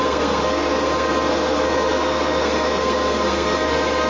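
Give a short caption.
Weldpro TIG welder arc on 304 stainless steel exhaust tubing.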